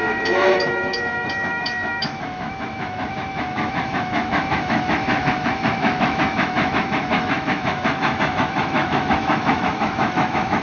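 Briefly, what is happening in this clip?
Level crossing bells ringing in a fast, even rhythm.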